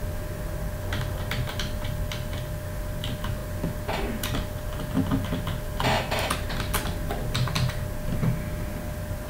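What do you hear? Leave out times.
Computer keyboard being typed on: faint, irregular key clicks over a faint steady hum.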